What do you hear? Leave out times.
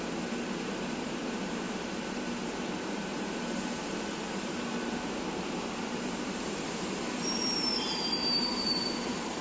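Madrid Metro series 2000 electric train beside the platform, its equipment giving a steady noise with a low hum that pulses evenly.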